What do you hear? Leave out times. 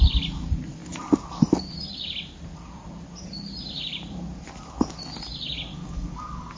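Kingfisher nestlings calling in the nest cavity.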